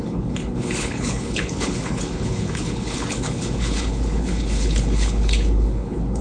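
Close-miked mouth sounds of a person chewing a mouthful of lasagna: many small wet clicks and smacks, with a low rumble for a couple of seconds past the middle.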